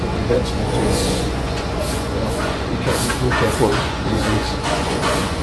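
Microfiber cloth wiping across a car's painted bonnet, giving several short soft swishes over a low steady hum.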